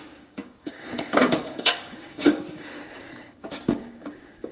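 Sheet-metal heater box housing of a 1968 Ford F100 being handled and fitted together, giving a string of light metal clanks and scrapes.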